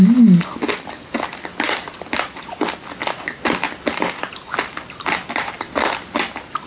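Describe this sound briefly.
Close-up chewing of raw uncooked rice grains together with chewy jelly: many irregular crisp crunches as the hard grains break between the teeth.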